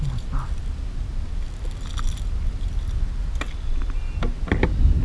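Scattered light clicks and knocks of a fish and a hooked lure being handled in a plastic kayak, over a low steady rumble.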